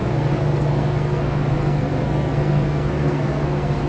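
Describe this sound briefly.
Steady low mechanical hum with an even hiss.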